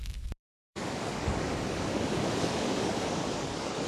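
Steady rush of ocean water noise, starting just under a second in after a short dead-silent gap.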